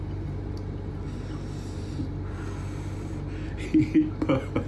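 A person eating close to the microphone: a faint breathy hiss, then a quick run of loud, short mouth smacks and clicks about four seconds in, over a steady low hum.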